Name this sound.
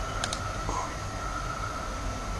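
computer mouse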